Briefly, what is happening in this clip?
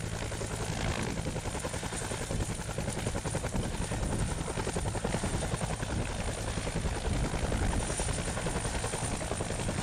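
Police helicopter hovering low with a water bucket slung underneath: a steady, loud rotor beat with a thin high whine over it.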